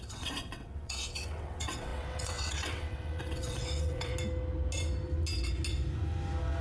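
Cutlery and a serving spoon clinking against plates and a serving dish: a string of separate sharp clinks, one of them left ringing for a couple of seconds, over a low rumble that slowly swells.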